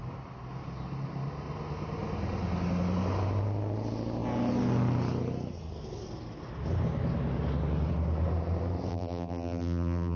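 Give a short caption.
Scania V8 diesel trucks pulling away and driving past one after another, engines working up through the gears with breaks in the drone at each shift.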